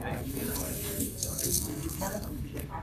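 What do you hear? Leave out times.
Playing cards sliding and being shifted across a tabletop by hand.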